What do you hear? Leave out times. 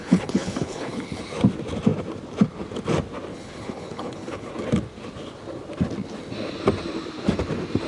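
New pleated carbon cabin air filter being pushed and worked into its plastic housing behind the glovebox: irregular rustling, scraping and clicking of the filter frame against the housing.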